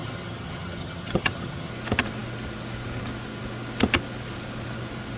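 Computer mouse button clicking: three pairs of short, sharp clicks, spaced out over a few seconds, over a faint steady low hum.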